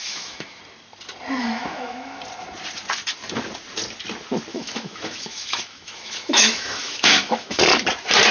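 A wet cat gives one low, wavering meow about one and a half seconds in. Later a towel is rubbed and pushed over the wet tile floor in a run of short strokes.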